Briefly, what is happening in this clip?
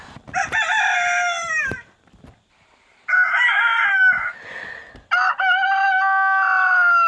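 Roosters crowing one after another: three long crows, each rising and falling in pitch and broken into parts.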